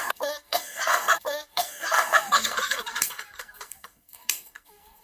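Several people laughing in choppy bursts, with a couple of sharp smacks in the second half.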